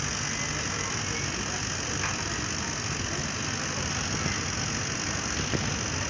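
Compressor used as a vacuum pump running steadily, pulling a car's emptied R134a air-conditioning lines down to vacuum.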